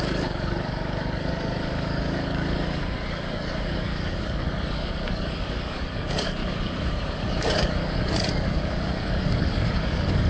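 Motorcycle engine running steadily as the bike rides along a rural road, with a few short knocks past the middle.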